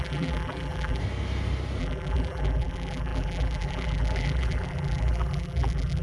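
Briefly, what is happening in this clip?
Off-road vehicle engine running steadily while driving over a dirt track: a constant low drone.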